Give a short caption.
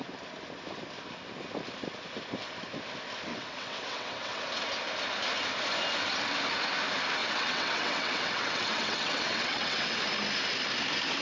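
A train of old wooden and steel passenger coaches rolling slowly past on the rails, the wheels rattling and clicking on the track.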